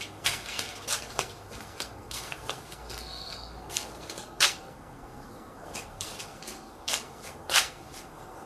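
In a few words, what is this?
cat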